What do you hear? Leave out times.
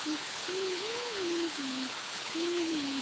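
Steady heavy rain falling on tree foliage, with a person humming a slow, wavering tune over it.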